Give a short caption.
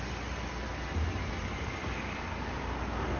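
Steady machinery noise in a road tunnel under construction: an even hiss over a low hum.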